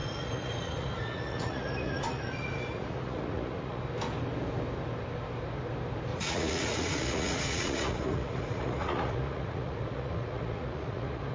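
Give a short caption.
JR Kyushu 811 series electric train stopping, with thin high brake squeal and a few clicks as it rolls in.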